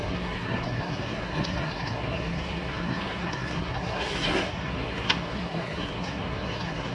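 Eating noodle soup: a short slurp of noodles about three and a half seconds in, then a few light clicks of chopsticks and spoon against the bowl.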